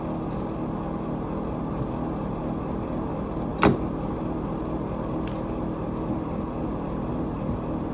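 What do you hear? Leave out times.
Steady background hum with a few short knocks and thumps as salmon and a knife are handled on the counter.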